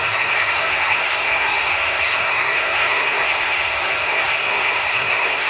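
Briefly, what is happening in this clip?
Bench grinder fitted with a sandpaper wheel.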